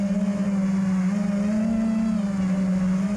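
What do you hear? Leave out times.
FPV quadcopter's motors and propellers whining steadily, the pitch wavering slightly up and down as it flies.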